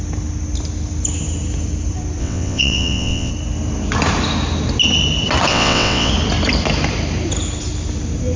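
Badminton play: sharp racket hits on the shuttlecock, the loudest two about five seconds in, and short squeaks of shoes on the court floor.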